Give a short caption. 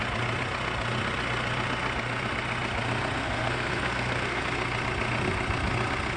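Diesel engine, out of its vehicle and set on the ground for a test run, idling steadily just after being started.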